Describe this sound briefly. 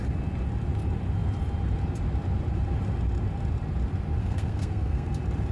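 Steady, loud low rumble inside the passenger cabin of an Airbus A380 rolling along the runway after landing.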